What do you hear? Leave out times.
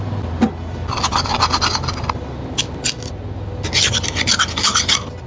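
A blade scraping inside a scallop shell as the scallop is shucked, in several short rasping bursts of quick strokes, over a low steady hum.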